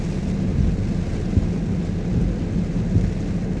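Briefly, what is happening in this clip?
Car driving through deep flood water: a steady low engine rumble under a constant rushing wash of water.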